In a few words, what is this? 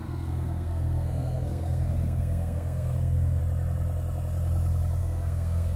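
light aircraft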